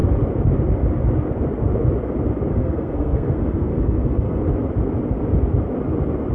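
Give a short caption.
Steady low rumbling noise.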